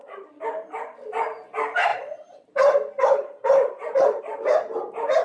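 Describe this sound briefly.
Dogs barking in shelter kennels.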